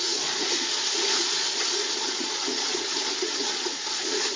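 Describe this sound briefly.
Ginger-garlic paste hitting hot oil and lightly browned onions.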